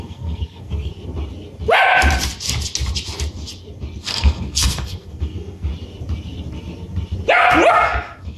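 Small dog barking in play at a ball lost under a sofa: one sharp bark about one and a half seconds in, then two quick barks near the end.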